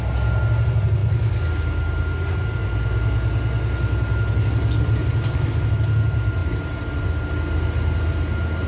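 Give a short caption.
Cabin sound aboard an Alexander Dennis Enviro400 diesel double-decker bus on the move.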